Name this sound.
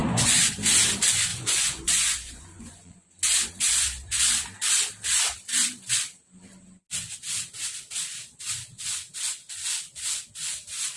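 brush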